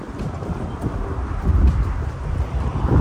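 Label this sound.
wind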